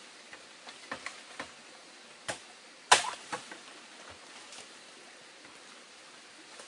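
A few light taps and knocks, then one sharp, loud knock about three seconds in.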